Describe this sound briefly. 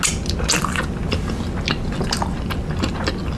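Close-miked chewing and mouth sounds of a person eating omelet and waffle: a string of sharp, irregular clicks and smacks over a low steady room hum.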